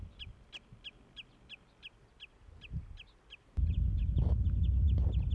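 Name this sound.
bird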